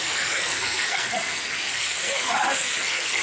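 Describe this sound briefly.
Steady rush of river water pouring over a concrete weir into churning, foamy water below.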